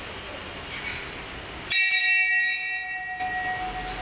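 A temple bell struck once about two seconds in. It rings out with several clear high tones that die away after about a second and a half, while one lower tone rings on. Before it there is steady background noise.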